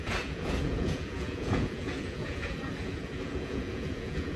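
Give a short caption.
Moving passenger train: a steady rolling rumble.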